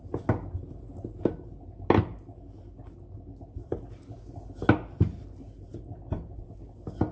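Wooden rolling pin flattening a piece of roti dough on a glass cutting board, clacking against the board in irregular knocks as it is rolled back and forth.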